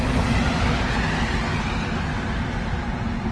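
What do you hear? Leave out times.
Cars passing on a wet road: tyres hissing on the wet asphalt over a low engine hum.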